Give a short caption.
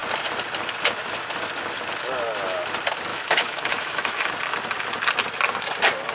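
BMW 318's four-cylinder engine running with a steady hiss and many sharp spattering clicks as it spits out milky water-and-oil froth, a sign of pressure built up inside the water-filled engine.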